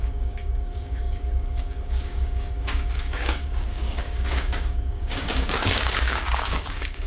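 Double-sided tape being handled on a wooden board: scattered crinkles and taps, then a louder tearing rip as tape is peeled about five seconds in. A steady low hum runs underneath.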